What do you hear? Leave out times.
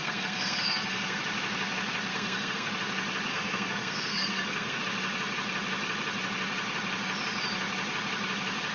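Tow truck's engine idling steadily while the tow gear is hooked up, with a few sharp knocks.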